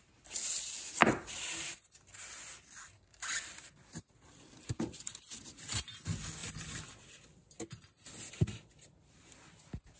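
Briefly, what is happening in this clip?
Corrugated-cardboard cat scratcher pads being handled and shifted.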